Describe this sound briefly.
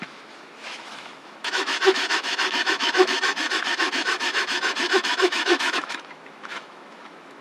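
A hand tool worked rapidly back and forth on a wooden stick.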